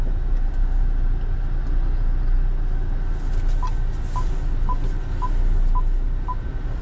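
Steady low rumble of a car's engine and road noise inside the cabin as it moves slowly while parking. From about three and a half seconds in, the parking sensor beeps about twice a second.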